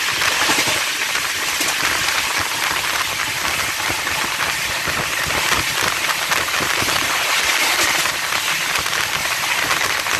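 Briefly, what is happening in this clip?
Rushing wind and wheel-on-rail noise of an express passenger train at speed, about 130 km/h, heard from an open coach door or window, with a continual patter of small clicks and rattles.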